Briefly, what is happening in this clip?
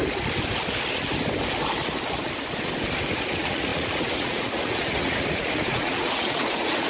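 Sea waves washing in over and around shore rocks, a steady surging noise that swells and eases, with wind buffeting the microphone.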